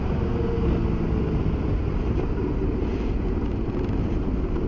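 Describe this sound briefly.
Motorcycle riding on a mountain road: the engine running under way with wind rushing over the microphone.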